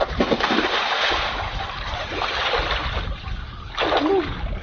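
A person in a wetsuit dropping into the sea: a splash and the water churning for about three seconds, then a short voice sound near the end.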